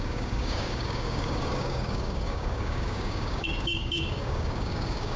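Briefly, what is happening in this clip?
Motorcycle engine running steadily under way, its exhaust pulsing evenly.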